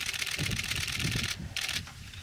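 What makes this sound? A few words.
camera shutter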